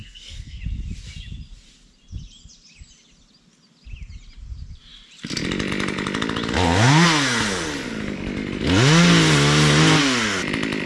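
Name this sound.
chainsaw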